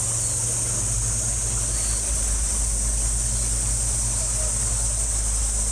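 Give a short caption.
Low steady drone of a sightseeing boat's engine cruising past offshore.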